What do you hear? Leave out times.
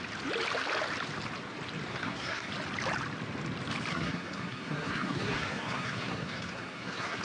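Choppy water lapping and splashing close by, with a handful of louder slaps from small waves.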